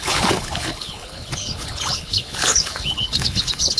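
Shovels cutting and scraping into wet, muddy soil, two louder strokes about half a second in and past the middle with smaller scrapes between. Small birds chirp in short high notes through the second half.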